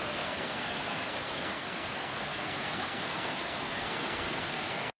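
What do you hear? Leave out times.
Waterfall plunging into a pool: a loud, steady rush of falling water.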